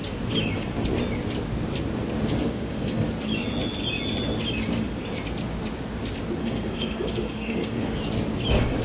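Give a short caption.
Several hummingbirds hovering and darting around a feeder: a steady buzzing hum of their wings.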